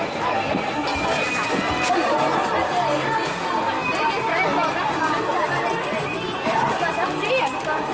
Unnamed Road, Tamshiyacu, Peru - river side market noise Tamshiyacu
river side market noise Tamshiyacu